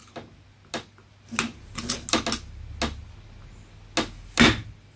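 Small screwdriver tapping and prying at a thin steel tab washer on a Suzuki GT750 carburettor, to bend it open so the nut can be undone. Irregular light metallic clicks and taps, the loudest near the end.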